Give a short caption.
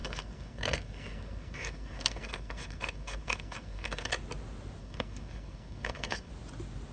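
Small craft scissors snipping through cardstock: a series of short, irregular snips.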